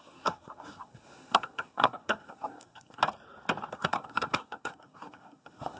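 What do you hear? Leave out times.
Irregular plastic clicks, knocks and scraping from the wheel-height adjustment mechanism of a Hoover Wide Path bagless upright vacuum being worked by hand on its upturned base. The adjustment is sticking.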